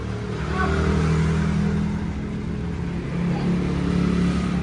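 A motor vehicle engine running, rising in level about a second in and again near the end, as if revved.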